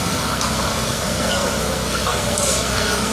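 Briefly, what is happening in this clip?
Hitachi hydraulic excavator's diesel engine running steadily as it loads soil into a dump truck.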